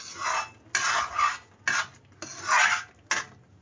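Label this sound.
stirring spoon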